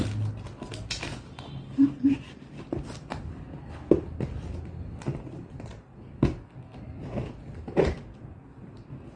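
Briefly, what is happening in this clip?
Scissors scraping and cutting through the packing tape of a cardboard box, with the box being handled and tapped.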